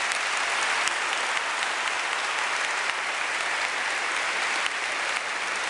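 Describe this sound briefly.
A congregation applauding steadily.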